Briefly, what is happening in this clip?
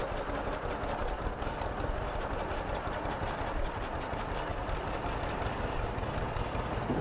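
Vintage John Deere two-cylinder tractor engine running at low speed with an even, rapid firing beat as the tractor creeps forward.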